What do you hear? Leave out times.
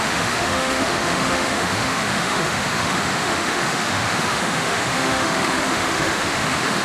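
Small mountain stream rushing over rocks and little cascades: a steady, even rush of water.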